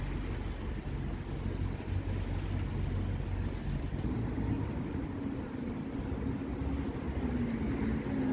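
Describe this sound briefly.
Red London buses and street traffic passing: bus engines running and tyres on the road.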